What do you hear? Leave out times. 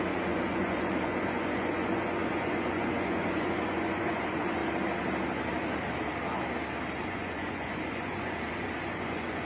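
Band-saw mill running steadily, its engine driving the blade as it cuts lengthwise through a large merbau log.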